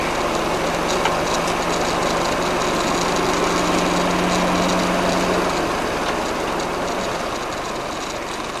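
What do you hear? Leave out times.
Road and engine noise inside a car's cabin driving on a wet motorway, with a steady low drone that comes and goes.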